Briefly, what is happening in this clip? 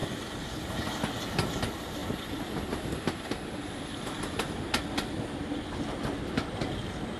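Class 52 'Western' diesel-hydraulic locomotive D1015 at speed, its twin Maybach engines running steadily with a high whine that slowly rises and falls, over wheel noise and wind.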